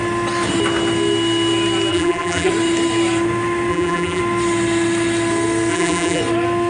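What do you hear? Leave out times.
Unloading machinery running with a steady humming tone, with three bursts of hissing noise over it.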